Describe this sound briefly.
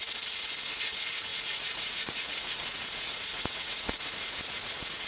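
Carbon arc air gouging with a 6.5 mm carbon rod: the arc and its compressed-air jet make a steady crackling hiss as the old welds holding the wheel centre in its rim are blown out.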